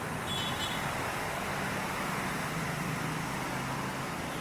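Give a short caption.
Steady road traffic noise from passing motor vehicles.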